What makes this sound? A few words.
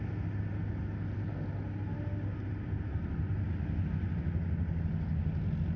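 drone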